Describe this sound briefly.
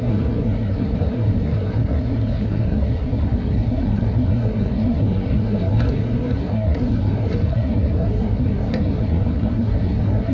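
Steady low rumble of engine and airflow noise inside the cabin of an Airbus A350 descending on approach, with a faint steady hum above it.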